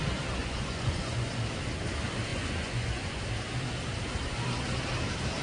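Wind buffeting the microphone in an uneven low rumble, over a steady background roar.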